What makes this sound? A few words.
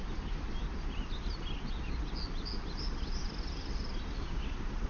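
white noise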